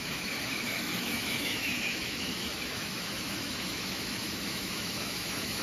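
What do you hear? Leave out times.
O gauge toy trains running on three-rail tinplate track: a steady whirr of motors and wheels on steel rail.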